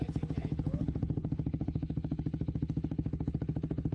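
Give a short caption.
Kawasaki Ninja 250 SL single-cylinder engine running through a 3Tech Tridente Spartan F20 aftermarket exhaust in silent mode, its butterfly valve only partly closed.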